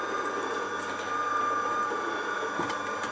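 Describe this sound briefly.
Vertical slow (auger) juicer running with a steady whine while it crushes orange segments fed in by hand, with a few sharp clicks along the way.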